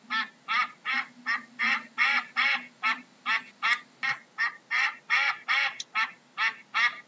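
A duck quacking in a fast, even series, about three quacks a second.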